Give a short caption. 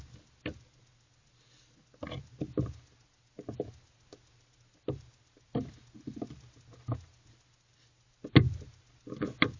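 Barn owl moving about inside a wooden nest box: irregular clusters of soft thumps and knocks as its feet and body meet the floor and walls.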